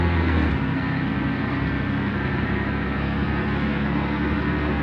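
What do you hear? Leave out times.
Scania N113DRB double-decker bus's 11-litre straight-six diesel engine running as the bus drives along, heard from the upper deck.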